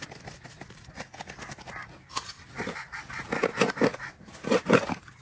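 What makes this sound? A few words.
soil scraping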